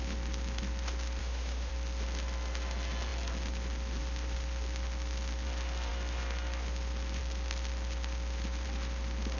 vinyl noise
All the track gaps from a record of the 60's cut together for some extended lofi record noise.
crackle, dust, hiss, lofi, lp, noise, pop, record, static, surface-noise, turntable, vintage, warm